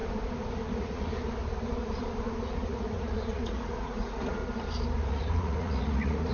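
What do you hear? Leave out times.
A swarm of honey bees in flight overhead: a steady buzzing hum of many wings.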